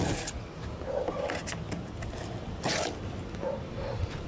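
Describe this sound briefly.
Knife scraping and cutting at the packing tape on a cardboard box: scattered short scrapes and taps.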